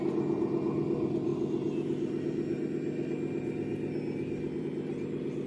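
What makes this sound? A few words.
RC truck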